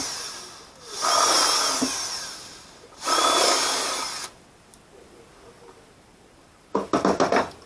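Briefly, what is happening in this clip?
Cordless drill boring into wood, reaming out a hole to take a carriage bolt: a few short trigger pulls.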